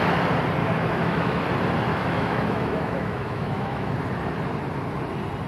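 Street traffic: motorcycles and cars running past on the road, a steady rumble that slowly fades.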